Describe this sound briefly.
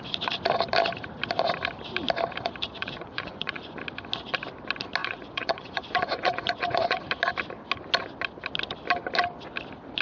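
Mountain bike rattling and clattering over a bumpy dirt track, with many sharp irregular knocks from the bike and camera mount over a rough rolling noise.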